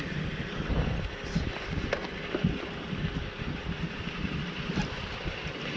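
Wind buffeting the action camera's microphone in irregular low rumbling gusts, over a faint steady hum.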